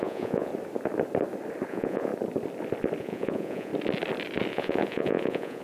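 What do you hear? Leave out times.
Distant fireworks going off across a town.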